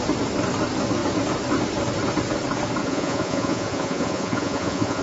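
Cherry jam boiling hard in a metal pot: a steady bubbling with many small pops. The jam is in its final boil, not yet at setting point.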